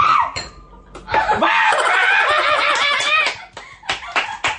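Shrill, cackling laughter and squeals from a few people: a short cry at the start, then a long burst of high, rapid laughter from about one and a half seconds in.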